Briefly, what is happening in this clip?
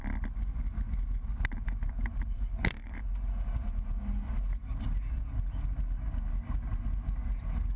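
BMW E30 rally car at speed, heard from inside the cabin: a dense, steady rumble of engine and road noise, with a few sharp knocks from the car over the stage.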